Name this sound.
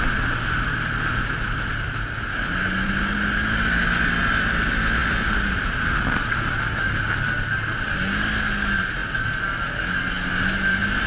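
UTV engine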